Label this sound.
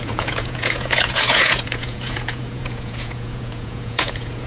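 wrapper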